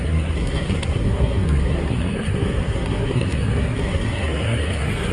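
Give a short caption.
Wind and road noise on a bicycle-mounted camera while riding along a city street, with low buffeting gusts now and then.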